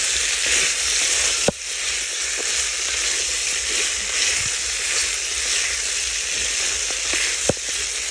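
Goat meat sizzling in hot cooking oil in an aluminium pot as it is stirred with a wooden spoon, a steady hiss. Two sharp clicks cut through it, one about two seconds in and one about eight seconds in.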